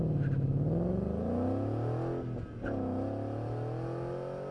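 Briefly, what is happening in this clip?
2011–2014 Ford Mustang GT's 5.0 V8 through a Borla Touring exhaust.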